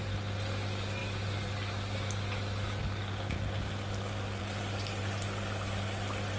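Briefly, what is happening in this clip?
Small jaggery and rice-flour fritters (ariyatharam) deep-frying in hot oil.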